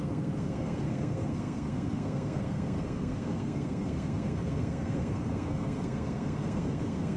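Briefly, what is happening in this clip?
Airbus A319 cabin noise in the climb just after takeoff: the steady drone of the jet engines and rushing airflow, heard by a camera at the window over the wing, with a faint steady whine above it.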